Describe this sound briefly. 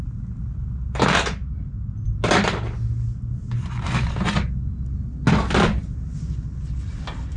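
Metal hardware clinking and clattering in a dozen or so irregular knocks and short rattles, over a steady low rumble.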